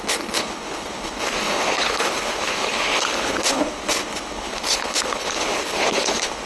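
Soft rustling followed by a few sharp clicks, the loudest a little after the middle, as a seated bowhunter shifts and handles his compound bow and gear.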